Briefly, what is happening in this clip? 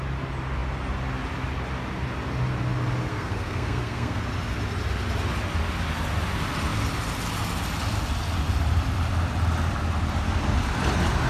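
Road traffic: the low rumble of vehicle engines and tyre noise.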